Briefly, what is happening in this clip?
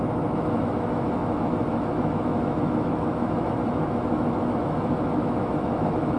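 JR East 701 series electric train pulling into a station: steady running noise from the wheels and motors.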